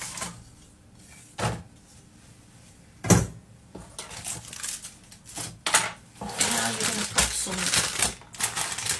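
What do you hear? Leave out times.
A stainless steel saucepan and kitchen things knocking on a worktop: a handful of sharp knocks and clatters.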